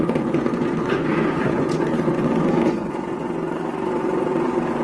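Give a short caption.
Miniature oscillating steam engine (6 mm bore, 8 mm stroke) running fast on steam from its small lamp-fired boiler: a rapid, steady chuffing buzz from the wobbling cylinder's exhaust.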